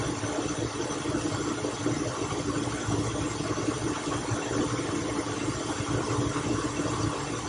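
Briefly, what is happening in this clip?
Countertop blender motor running at a steady speed, blending a frozen shake of ice, ice cream and oat milk. It hums evenly with one constant low tone and no change in pitch.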